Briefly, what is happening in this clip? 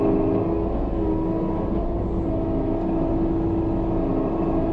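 Kubota KX080-3 excavator's diesel engine and hydraulics running steadily under digging load, heard from inside the cab: a steady drone whose tone steps up and down as the boom and bucket are worked.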